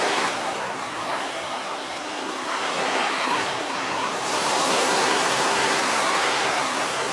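Sea surf: small waves breaking and washing over the shallows at the shoreline, a steady rush that swells briefly near the start and more loudly for a couple of seconds from about four and a half seconds in.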